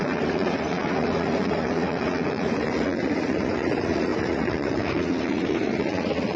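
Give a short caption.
A large helicopter hovering close overhead, its rotor and engines running steadily, with wind buffeting the microphone.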